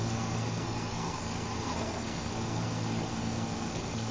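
Steady low mechanical hum, with a couple of faint bird chirps.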